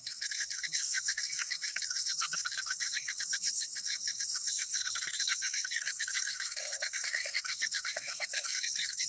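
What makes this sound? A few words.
bird chicks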